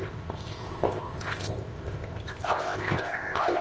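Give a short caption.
Water splashing and dripping with scattered knocks as plastic buckets of water are handled and lifted out of a concrete fish tank.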